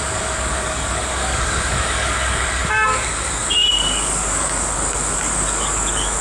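A short horn toot about three seconds in, followed within a second by a brief higher-pitched tone, over a steady high hiss.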